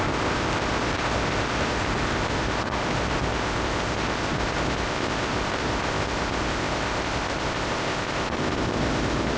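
Steady hiss of an empty soundtrack on a silent newsreel transfer, broken by two sharp clicks several seconds apart.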